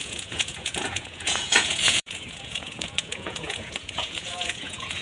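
Dry straw fire crackling and popping under a goat skin held in the flames to singe off its hair. The crackling is loudest about two seconds in, cuts out for an instant, then carries on more quietly.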